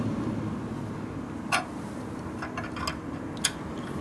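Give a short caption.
Irregular light metallic clicks and ticks from the throttle linkage and lever on a Linkert carburetor being worked by hand, over a faint steady low hum.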